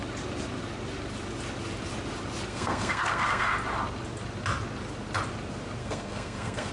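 Kitchen knife slicing raw meat on a wooden cutting board: a short rasp of the blade drawing through the meat about three seconds in, then a few sharp knocks of the blade against the board.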